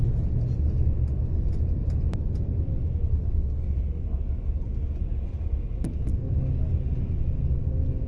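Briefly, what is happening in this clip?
Road and engine noise heard from inside a moving vehicle: a steady low rumble, with a few faint ticks.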